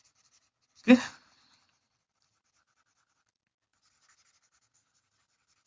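One spoken "okay", then near silence broken only by faint, sparse scratches of a stylus moving on a tablet screen.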